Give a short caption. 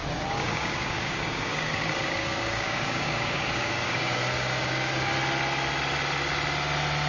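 Fuel-injected car engine brought up from idle to a fast idle of about 2500 rpm by hand at the throttle.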